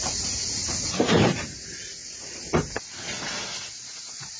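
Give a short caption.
Soft footsteps on a concrete floor.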